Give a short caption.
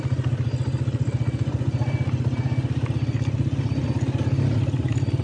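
Motorcycle engine running steadily under way.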